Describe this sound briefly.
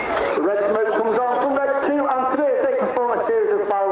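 BAE Hawk T1 jet with its single Adour turbofan flying past.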